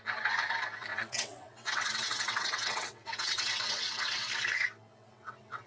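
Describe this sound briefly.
Flat metal file rasping back and forth in a drilled slot in plywood, cutting it into a smooth elongated slot: three long strokes.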